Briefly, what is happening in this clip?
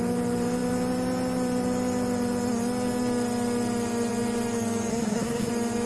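DJI Mavic Pro quadcopter's propellers running in a loud, steady whine, heard close up from the camera the drone is carrying.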